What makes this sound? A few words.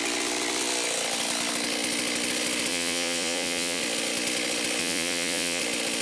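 chainsaw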